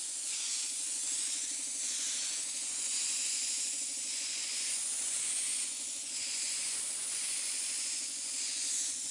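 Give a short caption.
Air spray gun hissing in short, repeated bursts as it sprays a textured grey coating onto a loudspeaker box, over a steady low hum.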